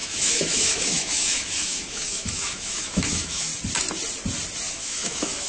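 Torque wrench with an angle gauge being worked on cylinder-head bolts for the 65-degree angle-tightening step: faint rubbing and handling noise, with a few sharp metal clicks and low knocks in the middle.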